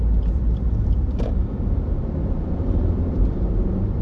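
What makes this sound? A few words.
car interior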